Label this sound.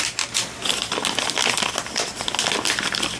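plastic bag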